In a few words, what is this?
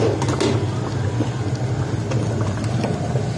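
cookware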